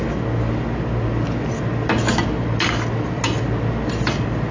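Metal spoon stirring in a stainless steel pot of thick sauce, scraping and clinking against the pot's side in a string of sharp clinks, most of them between one and a half and four seconds in. A steady low hum runs underneath.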